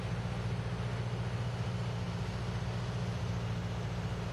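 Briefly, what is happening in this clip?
Light single-engine plane's piston engine and propeller running steadily, heard from inside the cockpit on the approach to land.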